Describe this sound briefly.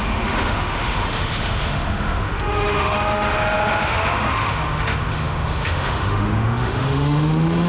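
City road traffic: a steady rumble of passing cars and buses.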